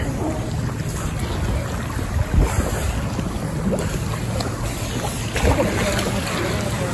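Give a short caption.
Wind on the microphone over steady sea-water noise around a raft of California sea lions swimming at a pier's pilings, with a few faint short calls now and then.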